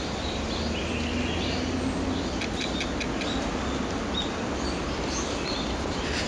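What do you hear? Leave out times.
A mix of wild birds chirping and calling, short phrases scattered throughout over a steady low background noise, with a few sharp knocks from the handheld camera.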